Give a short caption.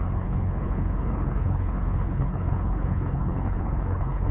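Diesel railcar: a steady low engine hum.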